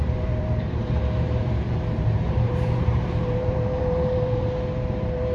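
Distant outdoor warning sirens holding a steady alert tone, which grows louder near the end, under the low rumble of passing heavy traffic.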